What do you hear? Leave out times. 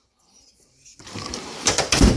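Steel drawers of a Mac Tools Tech Series toolbox sliding open and shut over and over, each close landing with a good solid clunk.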